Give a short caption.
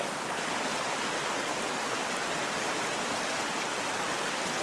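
Shallow, fast river rushing over and around boulders in a rocky rapid.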